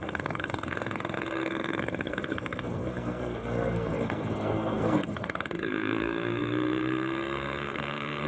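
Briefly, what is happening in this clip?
Yamaha RX-King two-stroke motorcycle engine under way, its pitch climbing as it accelerates.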